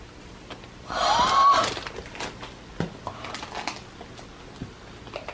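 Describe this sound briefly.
A girl crying: two short breathy sobs.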